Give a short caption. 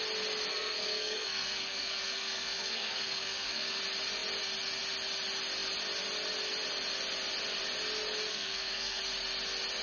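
Bench polishing machine running steadily, its brush wheel spinning as metal woodwind keys are held against it with polishing paste: a constant whirring hiss with a steady hum.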